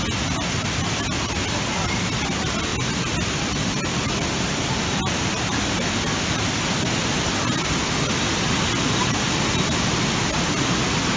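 Steady rush of cascading waterfall water, growing a little louder toward the end.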